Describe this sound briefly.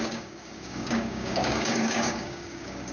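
JCB tracked excavator's engine running under load as its bucket digs through broken rock.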